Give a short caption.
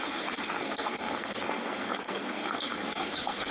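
Battered sweet potato slices deep-frying in hot oil in a wok: a steady sizzle with frequent small pops and crackles.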